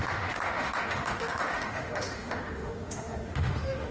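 Scattered hand claps in a gymnasium after a made free throw, with voices in the background; a single thump about three and a half seconds in.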